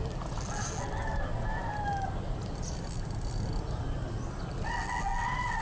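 A rooster crowing: a fainter crow about half a second in, then a louder, longer crow near the end.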